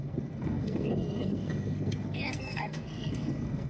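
Car cabin noise while driving: a steady low rumble of engine and road noise, with a few short high-pitched sounds in the middle.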